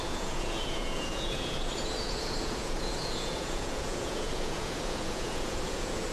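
Woodland ambience: small birds calling with short chirps at intervals, mostly in the first half, over a steady low background rumble. A sharp click right at the start.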